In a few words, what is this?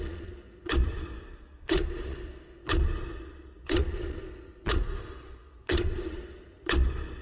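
metronome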